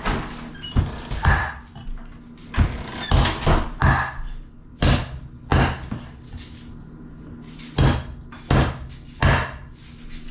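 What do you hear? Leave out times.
Cleaver chopping raw rabbit meat on a wooden chopping board, mixed with a pestle pounding in a mortar. Scattered heavy chops come first.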